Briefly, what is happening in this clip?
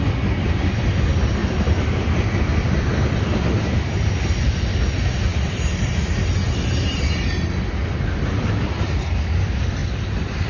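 Covered gondola cars of a loaded trash train rolling past: a steady, loud rumble and clatter of steel wheels on the rails, with a high wheel squeal at times.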